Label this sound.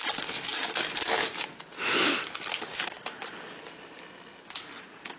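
foil wrapper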